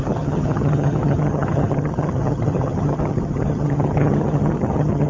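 Wind buffeting the microphone of a moving vehicle, a steady rumble with road and running noise beneath it.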